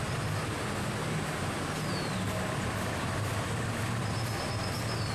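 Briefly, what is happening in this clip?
Steady low rumble over an even outdoor hiss.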